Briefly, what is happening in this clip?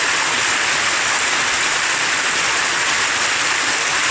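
Shallow mountain river running over rocks and stones: a steady rush and babble of water with no change in level.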